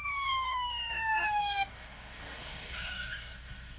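Emergency vehicle siren wailing, its pitch falling slowly, then cutting off sharply about two seconds in. A short, fainter siren tone sounds near the end, over a steady low rumble.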